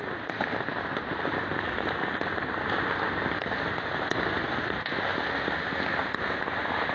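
Many fireworks and firecrackers going off at once across a city, a dense unbroken crackle with a few sharper single pops standing out.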